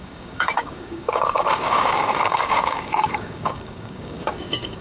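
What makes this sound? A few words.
teapot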